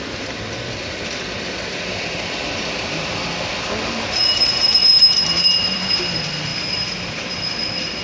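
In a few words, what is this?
street ambience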